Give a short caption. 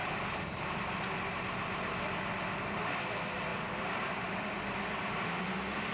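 Volksbus 17.230 EOD city buses, their MWM 6.12TCE six-cylinder turbodiesel engines running under load as they drive off, the engine note rising and falling in pitch. Several separate passes, cut together.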